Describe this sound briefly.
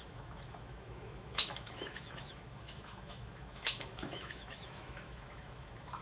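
Scissors snipping pieces off a sausage.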